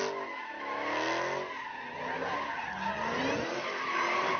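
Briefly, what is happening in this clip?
A car being drifted.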